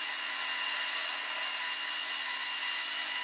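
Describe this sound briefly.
AitalMac WJ5 5-axis waterjet cutting a stone slab.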